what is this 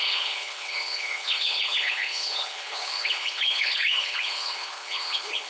At 04 am with mkh20 on parabola and 2xmkh60 ortf, rana perezi, luscinia megarhincos and crickets.